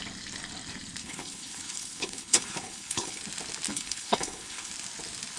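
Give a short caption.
Hash browns, onions and sliced sausage sizzling in a non-stick frying pan on a wood stove: a steady sizzle, with sharp clicks and scrapes now and then from a fork stirring against the pan.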